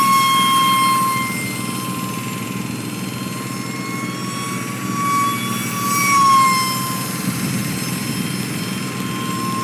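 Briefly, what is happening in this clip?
Electric ducted fan of an E-flite UMX Habu 180 DF ultra-micro RC jet in flight.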